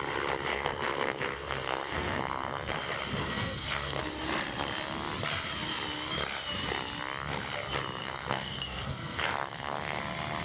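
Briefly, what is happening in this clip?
AHF Aeolus 600 electric RC helicopter flying aerobatics: a high whine from its brushless motor and drivetrain over the rotor blades' whirr, the pitch rising and falling as it swoops through manoeuvres.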